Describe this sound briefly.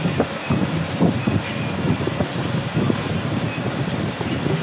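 Grass-mat weaving machine loom running, a steady mechanical clatter with many short knocks as its bar swings back and forth.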